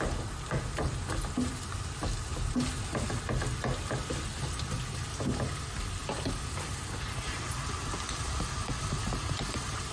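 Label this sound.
stir-frying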